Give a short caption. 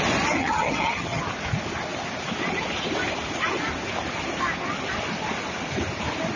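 Steady rush of whitewater as a fast mountain river tumbles over and around boulders.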